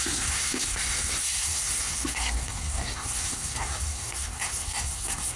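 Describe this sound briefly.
Wet handling of a whole catfish being gutted by hand in a basin: scattered small clicks and squelches as the innards are pulled out, with a knife cutting into the fish.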